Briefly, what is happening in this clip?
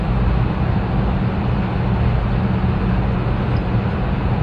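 Steady low machine hum that does not change, with a few very faint ticks.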